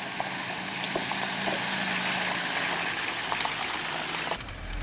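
A 4x4's engine running as it drives along a gravel track toward and past, growing steadily louder, with stones crunching and popping under the tyres. About four and a half seconds in, a much deeper low rumble takes over.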